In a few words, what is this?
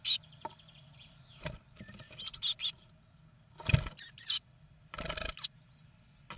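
blue tit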